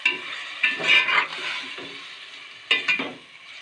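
Metal slotted spoon scraping and turning minced meat in an aluminium pot, in a few separate strokes, over a light sizzle of frying: the raw qeema is being browned in oil and masala.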